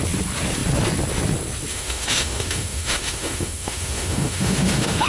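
Open-field ambience: a steady hiss with scattered soft rustles and clicks, and two short chirps near the end.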